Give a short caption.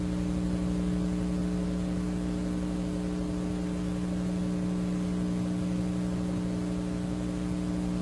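Steady electrical mains hum with a faint hiss, unchanging throughout: the background hum of an old film's soundtrack transfer, with no machine sound heard.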